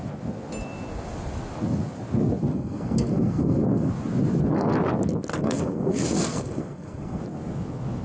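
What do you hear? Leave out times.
Strong gusty wind buffeting the microphone, a rumbling noise that swells and eases in gusts.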